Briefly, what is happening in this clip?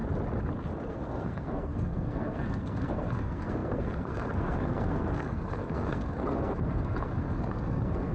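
Wind buffeting the microphone and mountain bike tyres rolling fast over a dirt forest trail, with small knocks from the bike over bumps.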